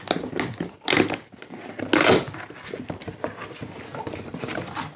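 Clear packing tape being ripped off a cardboard box in two short, loud rasps, about a second and two seconds in, with small clicks and rustles of cardboard being handled.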